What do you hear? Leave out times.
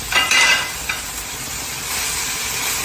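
Vegetables in sauce sizzling in a skillet over a gas flame while being stirred.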